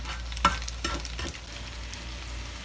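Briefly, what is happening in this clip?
Spaghetti and shrimp sizzling in a hot frying pan as they are tossed with tongs.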